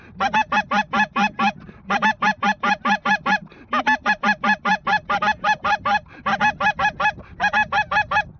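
Goose call blown in fast runs of short clucking honks, about five or six a second, each run lasting a second or two with brief pauses between: calling to draw in approaching geese.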